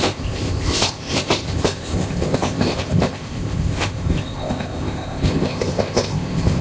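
Meter-gauge passenger train running slowly, its wheels clacking irregularly over the rail joints above a steady low rumble.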